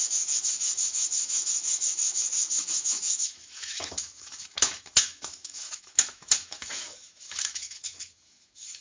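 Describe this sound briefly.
A waterstone rubbed rapidly back and forth on a sheet of sandpaper to flatten its face, which has worn hollow from sharpening: a steady, hissy scraping.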